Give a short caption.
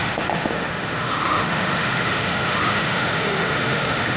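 Rui (rohu) fish pieces and onions sizzling in oil in a blackened iron karai, with a metal spatula scraping and clacking against the pan as they are stirred.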